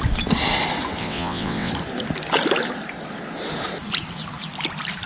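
Water splashing and sloshing as a hooked barbel thrashes at the surface close to the rod tip, loudest in the first second. Fainter scattered splashes and drips follow as the landing net is lifted from the water.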